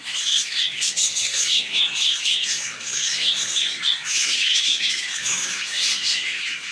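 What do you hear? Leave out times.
A flock of budgerigars chattering.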